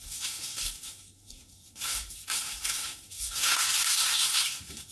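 Garlic cloves being peeled by hand, their dry papery skins crackling and rustling in irregular bursts.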